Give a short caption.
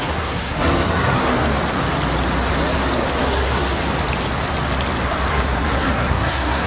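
Fountain jets splashing steadily into a pool, with the hum of city traffic underneath.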